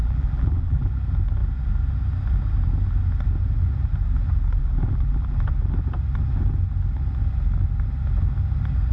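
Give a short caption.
Steady low rumble of wind buffeting a GoPro on a moving vehicle's front bumper, mixed with tyre noise from a dirt road and scattered small ticks. The vehicle itself adds little engine sound.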